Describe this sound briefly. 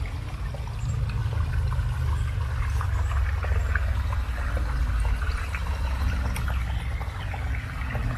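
Small stream trickling and splashing over rocks, a steady wash of water.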